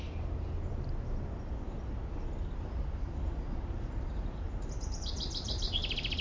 St. Gallen (CH), morning bird
recorded june 8, 2008. - project: "hasenbrot - a private sound diary"